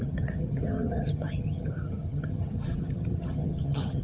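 A faint voice murmuring or whispering briefly about a second in, with scattered small clicks over a steady low hum.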